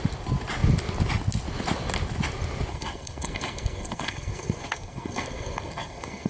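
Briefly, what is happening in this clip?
Quarter horse mare's hooves striking the sand of an arena at a lope, a running series of soft hoofbeats.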